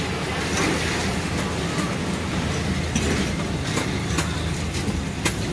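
Small amusement-park ride train rolling along its track: a steady low rumble with a few sharp clicks from the wheels and carriages.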